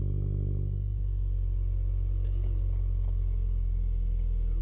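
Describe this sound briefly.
2017 Subaru WRX's turbocharged flat-four idling steadily through a freshly fitted Tomei catback exhaust while it warms up, heard close to the tailpipe.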